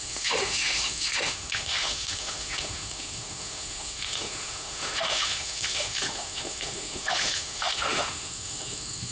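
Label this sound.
water splashing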